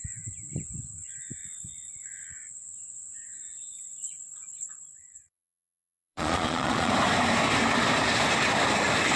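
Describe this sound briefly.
Express train of red-and-grey LHB passenger coaches rushing past at speed.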